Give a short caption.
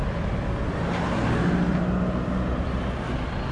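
Road traffic.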